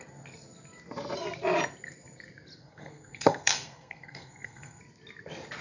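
Small handling sounds: a short rustle about a second in, a sharp click a little past the middle followed by a brief rustle, and another soft rustle near the end.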